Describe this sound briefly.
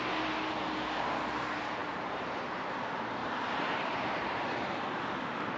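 Road traffic going by, a steady rushing noise that swells and fades as vehicles pass.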